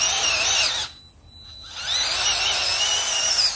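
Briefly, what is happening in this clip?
Electric motors and gear train of a Lego Technic John Deere 8R model whining as it drives, with a pitch that drifts up and down.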